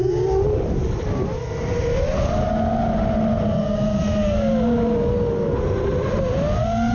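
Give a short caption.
FPV racing quadcopter's electric motors and propellers whining from the onboard camera's microphone, over a heavy rush of wind and prop wash.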